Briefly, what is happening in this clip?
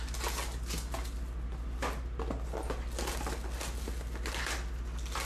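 Plastic wrap crinkling and tearing as a sealed 2013 Panini Prominence football card box is opened and its cellophane-wrapped pack of cards handled.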